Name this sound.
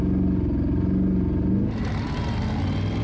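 race car engine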